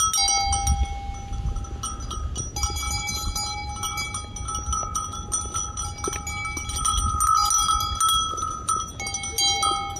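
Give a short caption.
A small bell on a sheep's collar ringing again and again as the sheep move their heads while eating, each ring fading before the next, with light crunching of sheep chewing whole corn.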